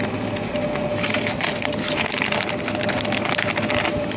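Irregular rustling and crackling: a run of small, quick clicks that starts about a second in, over a faint steady hum.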